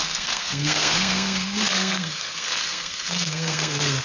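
Leafy fodder branches rustling and crunching as they are handled and bundled, with two louder crunches about a second and two seconds in. A low, drawn-out vocal sound is heard twice over the rustling.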